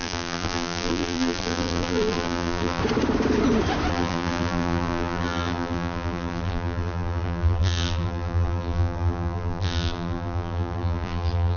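Pigeons cooing, two short coos about one and three seconds in, over a steady low rumble of wind, with two brief hissing bursts later on.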